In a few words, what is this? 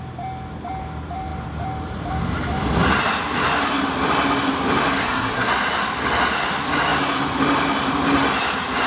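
railroad crossing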